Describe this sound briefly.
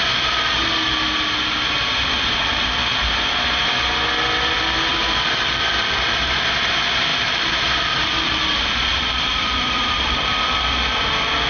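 Open-cockpit race car's engine heard from on board at racing speed, its revs climbing and falling again and again through the lap, over a steady rush of wind.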